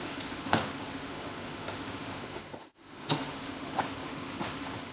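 Hand screwdriver driving a bolt into an office chair's armrest: a few faint light clicks, the sharpest a little under a second in, over a steady low hum.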